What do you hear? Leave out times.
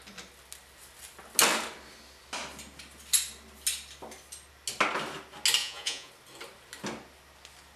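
Metal clanks and clicks of locking C-clamps being set down and snapped shut on a homemade sheet-metal bead-forming jig on a steel workbench. They come as scattered knocks.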